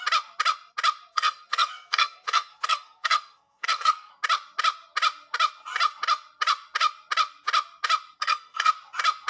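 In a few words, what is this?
junglefowl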